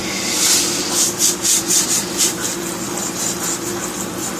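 Salt poured from a salt canister into a pot of water: a hiss about half a second in, then several short gritty pours over the next second or so, then a fainter steady trickle.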